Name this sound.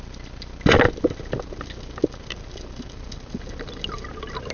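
speargun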